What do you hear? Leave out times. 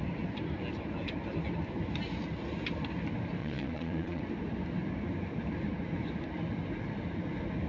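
Steady low rumble of a jet airliner rolling on the ground, heard from inside the passenger cabin.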